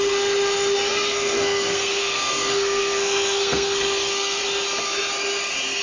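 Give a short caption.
Handheld vacuum cleaner running steadily while cleaning truck floor carpet.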